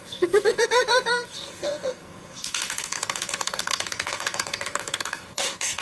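A short burst of laughter, then a fast run of sharp skin slaps, about ten a second, from hands slapping a bare belly, with a couple of louder slaps near the end.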